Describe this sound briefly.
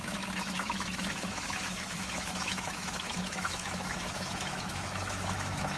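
Spent black walnut dye bath being drained off dyed wool: dark liquid pouring from a black enamel pot through a metal colander into a plastic bucket, a steady splashing stream that begins abruptly and keeps on.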